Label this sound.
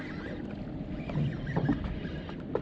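boat engine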